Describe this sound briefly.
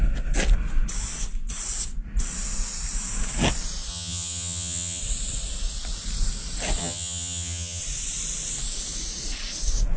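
Aerosol spray paint can hissing in long sprays, with several short pauses where the nozzle is released, as light-blue lines are sprayed onto a wall.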